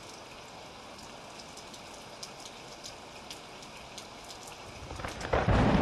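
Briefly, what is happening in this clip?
Heavy rain with thunder.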